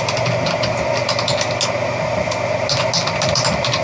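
Computer keyboard typing: faint runs of quick, light key clicks, pausing briefly about halfway through.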